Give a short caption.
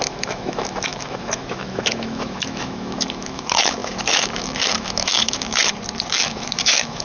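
Close-up eating sounds: biting and chewing on boiled pork uterus and fresh raw vegetable stalks.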